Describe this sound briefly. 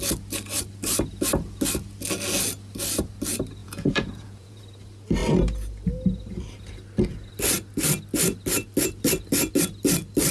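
A hand brush scrubbing back and forth over a rust-encrusted steel adjustable wrench, in runs of rasping strokes.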